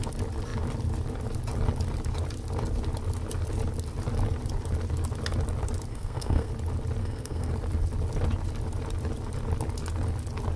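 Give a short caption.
Wood fire burning: a steady low rush of flames with irregular sharp crackles and pops from the burning wood.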